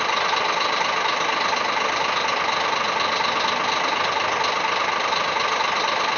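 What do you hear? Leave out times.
Scania K400 bus's diesel engine idling steadily while the double-decker stands parked.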